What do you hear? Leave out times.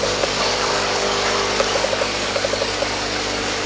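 A steady mechanical hum made of several steady tones.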